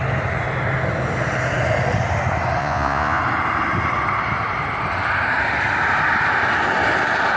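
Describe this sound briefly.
Large jet airliner flying low overhead.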